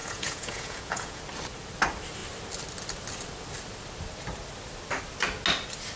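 Dry spaghetti strands ticking and clicking against the rim and sides of a pot of boiling water as they are fanned in by hand, then a few sharper knocks near the end as a wooden spoon pushes them down.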